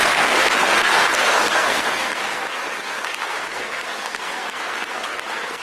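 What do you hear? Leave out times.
Audience applauding.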